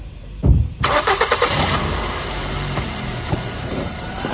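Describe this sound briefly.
A thump.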